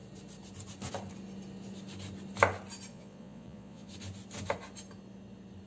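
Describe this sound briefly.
Chef's knife slicing a lemon into rounds on a wooden cutting board. The blade rasps through the rind.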